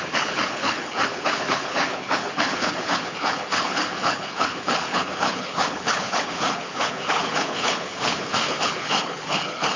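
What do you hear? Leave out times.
2-8-0 Consolidation steam locomotive working slowly toward the listener: a steady run of exhaust chuffs over hissing steam.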